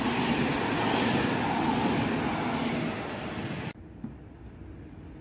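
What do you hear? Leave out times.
Three trains passing in turn, each clip cut off abruptly. First a passenger train rumbling past.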